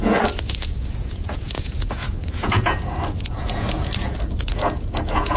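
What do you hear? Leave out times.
Irregular handling noises: scattered clicks and knocks.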